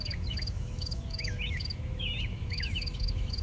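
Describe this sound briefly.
Insect chirring in a rapid, even pulse, with many short, high chirps and squeaks darting over it. Under both runs a low rumble.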